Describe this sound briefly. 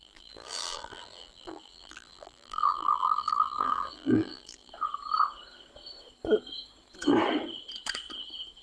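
Steady chirping of crickets, over which a glass bottle and drinking glass are handled on a table.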